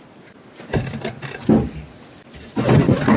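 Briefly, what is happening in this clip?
Knocks and clatter of cast-iron button press parts being handled and set down on a wooden workbench, in a few short bursts with quiet stretches between.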